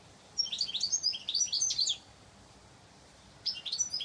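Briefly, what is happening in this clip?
European goldfinch singing.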